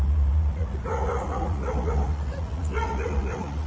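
Dogs yipping and whining in two short bouts, one about a second in and a shorter one near three seconds, over a steady low rumble.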